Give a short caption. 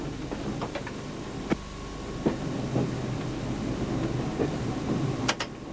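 Train running slowly with a low rumble and irregular clunks and sharp clicks from wheels and running gear.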